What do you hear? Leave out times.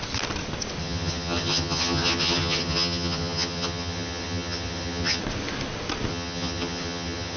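Small sheet of origami paper being handled and folded against a table.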